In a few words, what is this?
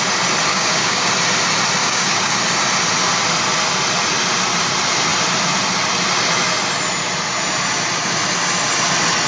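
wind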